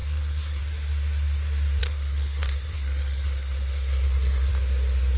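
Rain and wind on an outdoor webcam's microphone: a steady low rumble with a hiss over it, and two sharp ticks a little over one and a half seconds in.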